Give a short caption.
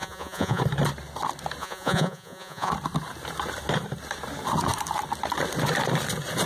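Small cardboard cosmetic boxes being picked up and moved off a table: irregular light knocks and taps, with crackling of packaging.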